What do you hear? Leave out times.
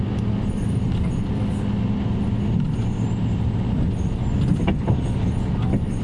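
Onboard sound of a 2014 Mercedes-Benz Citaro C2 K city bus, its OM936 six-cylinder diesel running with a steady low hum, with scattered rattles and knocks from the body.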